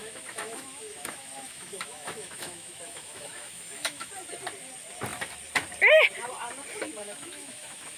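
Footsteps clicking on a wooden plank boardwalk, with faint voices and a steady high hiss underneath. About five and a half seconds in, a child gives one short, loud, high-pitched call.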